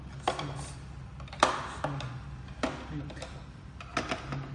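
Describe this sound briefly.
Scattered sharp clicks and taps of a screwdriver and small screws against the plastic case of a projector as its bottom screws are taken out and the tools are set down.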